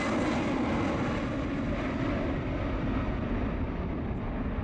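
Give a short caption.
Four PS-90A turbofan engines of an Ilyushin Il-76TD-90VD at takeoff power as the jet climbs away.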